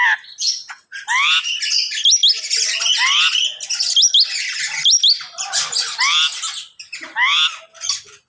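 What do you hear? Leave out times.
Caged birds in a mixed aviary calling: a busy run of squawks and chirps, many of them short rising sweeps.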